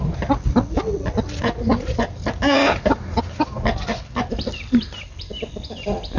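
Chickens clucking, with one loud cluck about three seconds in, over the scuffing of footsteps on a path. Short, high, falling chirps come in during the second half.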